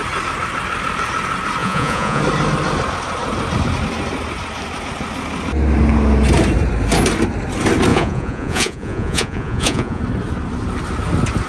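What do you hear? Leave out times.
A vehicle engine running steadily.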